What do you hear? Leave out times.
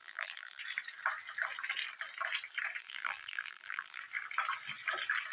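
Chicken pieces deep-frying in hot oil, a steady dense sizzle full of tiny crackles. A few short knocks of a metal slotted spoon against the pan as the fried pieces are lifted out.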